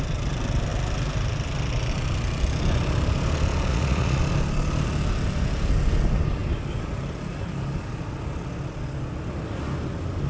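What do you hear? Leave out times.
Motor scooter engine running under way in traffic, with road and wind noise on the microphone.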